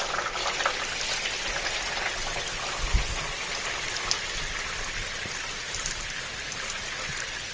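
Hose-fed water running down metal rain chains and dripping and splashing off them: a steady trickling and spattering. With five chains hung close together, most of the water clings to the chains.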